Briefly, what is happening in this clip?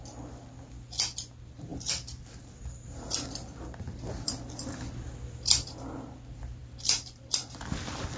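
Curved steel grooming shears snipping fur from a dog's paw in a run of short, sharp cuts.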